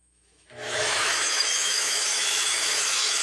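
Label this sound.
miter saw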